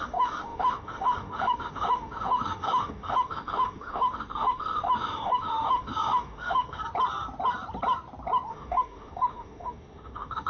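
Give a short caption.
White-breasted waterhen (ruak-ruak) calling.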